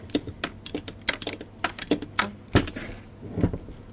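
Small steel ball bearings clicking against the metal bearing race of a Yaesu G-1000DXA rotator as they are picked out one by one with a screwdriver. Sharp, irregular clicks, several a second, with a softer scrape about three seconds in.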